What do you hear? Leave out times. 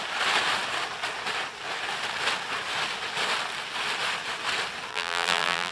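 Blue polyethylene tarp crinkling and rustling loudly as it is pulled and draped around the teepee poles, in uneven crackly bursts.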